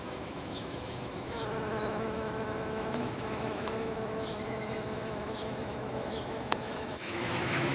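Bees buzzing around the flowers of a small climbing rose: a steady, low hum that grows louder about a second in. A single sharp click comes near the end.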